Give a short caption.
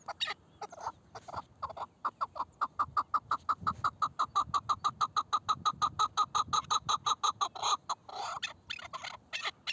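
Chukar partridges calling.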